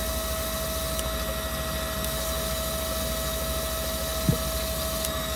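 Steady hum with a faint constant high whine, and one soft click about four seconds in.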